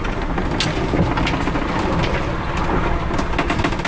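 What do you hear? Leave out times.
The cabin of an Island Packet 38 sailboat creaking and rattling as it rolls in heavy seas: the wooden joinery and fittings give squeaky creaks and clusters of clicks, three bursts of them, over a steady rushing noise.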